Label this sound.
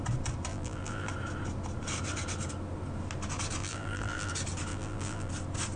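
paintbrush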